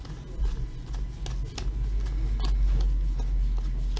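A stack of cardboard basketball trading cards being thumbed through by hand, the card edges flicking with irregular light clicks over a low steady hum.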